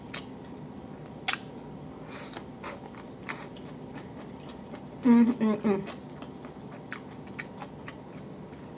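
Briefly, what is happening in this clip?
Close-up chewing and crunching of crispy fried chicken and rice eaten by hand, with scattered crunches and wet mouth sounds throughout.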